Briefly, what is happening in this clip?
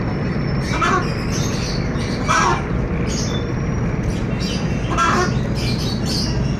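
Domestic poultry (hens and a goose) calling.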